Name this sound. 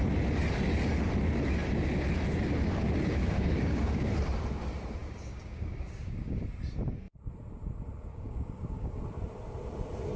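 train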